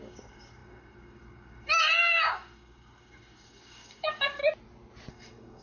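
A toddler's high-pitched voice: one long whining cry about one and a half seconds in, then three short cries a couple of seconds later.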